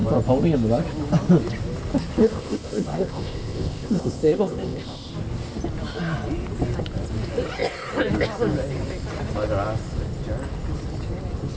Recorded onto a Marantz PMD661 using its shitty internal mics.